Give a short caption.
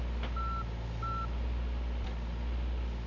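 Deere 27D mini excavator's diesel engine running steadily.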